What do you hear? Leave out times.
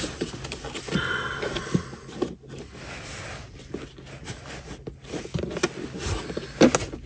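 Plastic pry tool levering at a tight Tesla Model 3 center-console trim panel.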